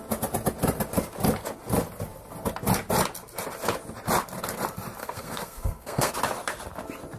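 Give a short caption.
Hands working inside a cardboard box: crumpled kraft packing paper crinkling and rustling, with scrapes and taps of a box cutter and ruler against the cardboard as it is scored. The crackles come in an irregular run, with no steady rhythm.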